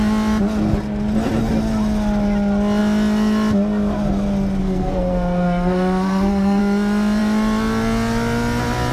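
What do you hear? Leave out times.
Renault Clio Williams rally car's 2.0-litre 16-valve four-cylinder engine heard from inside the cockpit, running hard at high revs.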